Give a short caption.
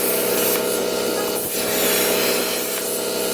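CNC plasma cutter torch cutting steel plate: a steady hiss with several humming tones underneath.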